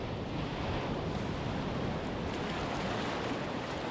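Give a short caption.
Ocean surf: waves breaking and washing onto a beach, the noise swelling louder several times as sets come in, with wind rumbling on the microphone.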